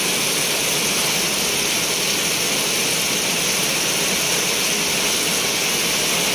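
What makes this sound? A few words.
rain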